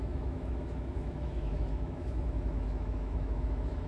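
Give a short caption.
Truck's diesel engine running in slow stop-and-go traffic, heard from inside the cab as a steady low rumble.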